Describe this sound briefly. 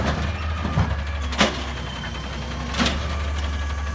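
Natural-gas Freightliner M2 garbage truck with an Amrep automated side-loader arm running under load, its engine and hydraulics whining while the arm dumps a cart.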